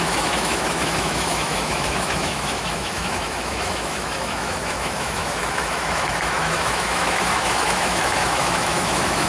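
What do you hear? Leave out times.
Vintage tinplate toy trains running on three-rail track: electric motors whirring and metal wheels rumbling and clicking over the rail joints. The sound swells and eases as trains pass close by, with small clicks here and there.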